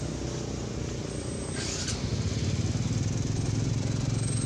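A motor vehicle's engine running with a rapid low throb, getting louder over the second half.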